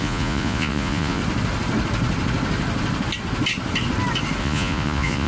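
Metal spatula and ladle clanking and scraping against a steel wok while noodles are stir-fried, several sharp clanks standing out over a steady low rumble.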